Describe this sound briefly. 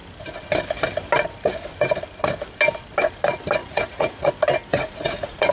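A carved wooden stick grinding and pounding mint leaves in a metal canteen cup.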